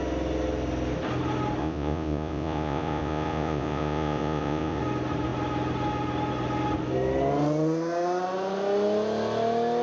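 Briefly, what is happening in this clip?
Hyundai Genesis Coupe 3.8 race car's V6 running on a chassis dynamometer.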